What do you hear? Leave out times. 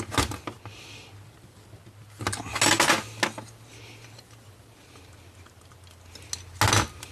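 Metal clinks and clatter as a screwdriver is worked into the clamp of a motorcycle rear brake arm to spread it open and the brake plate is handled on a metal workbench.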